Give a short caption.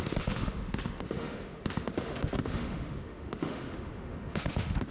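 Aerial fireworks display: shells and firework cakes bursting in rapid succession, sharp bangs one after another.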